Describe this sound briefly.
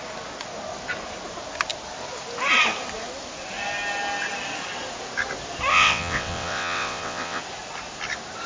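Geese and ducks calling in an aviary.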